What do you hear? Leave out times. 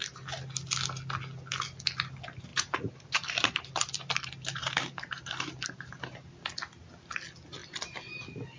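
A dog eating small treat cubes from a plastic bowl, chewing with many irregular sharp crunches.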